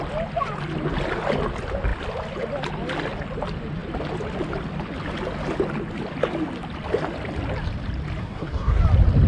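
Shallow lake water lapping and splashing close to the microphone, with faint distant voices. A low rumble comes in about eight and a half seconds in.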